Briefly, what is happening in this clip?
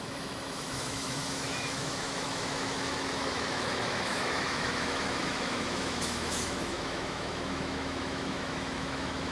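Diesel passenger trains running through a station. First a diesel multiple unit approaches with a steady engine hum that grows louder.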